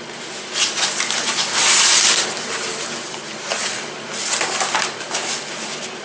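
Magazine paper rustling and flapping as the open magazine is picked up and handled, in several short swishes, the loudest about two seconds in.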